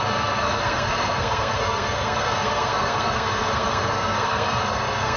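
Pink noise test signal played loud through a Volvo's 19-speaker factory sound system, with the system set to optimise sound for all seats. It is a steady, even hiss, used to measure the cabin's frequency response at the driver's position.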